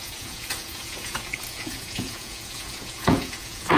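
Chef's knife chopping brown mushrooms on a plastic cutting board: a few light cuts, then two sharp chops in the second half, over a faint steady hiss.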